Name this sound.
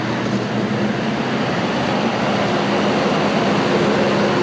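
tractor engine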